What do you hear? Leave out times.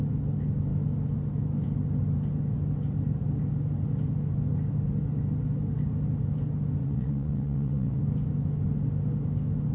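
Lampworking bench torch burning steadily, a constant low hum and rumble with faint scattered ticks above it.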